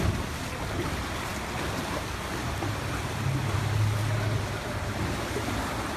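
Small open motorboat under way: a low steady engine hum, a little louder about three seconds in, under the wash of water and wind noise on the microphone.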